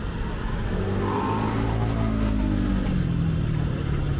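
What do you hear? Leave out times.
Street traffic: vehicles running and passing, with a steady background of road noise.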